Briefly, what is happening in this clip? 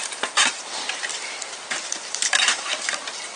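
Food preparation in a kitchen: irregular clicks and knocks of utensils and vegetables being handled, with rustling and crinkling.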